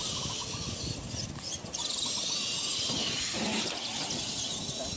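Electric motors and gears of radio-controlled Clod Buster monster trucks running over grass, a high-pitched whine that wavers in pitch with the throttle. A sharp knock comes a little under four seconds in.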